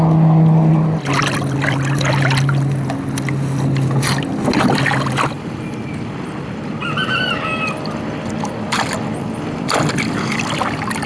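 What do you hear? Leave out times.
Water lapping and sloshing against the hull of a small outrigger canoe, with a few sharp knocks as a handline is worked and a needlefish is brought aboard.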